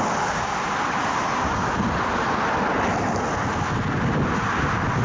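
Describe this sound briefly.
Everett Railroad No. 11, a 1920 ALCO 2-6-0 Mogul steam locomotive, approaching under steam, giving a loud, steady working noise.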